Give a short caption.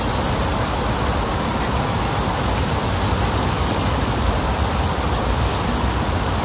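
Heavy rain falling steadily.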